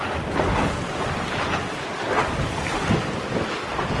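Wind rushing over the microphone, an uneven noisy roar that swells and dips in gusts.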